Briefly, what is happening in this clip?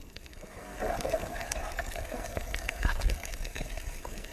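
Sea water sloshing and gurgling around a snorkeler's camera as it moves at and just below the surface.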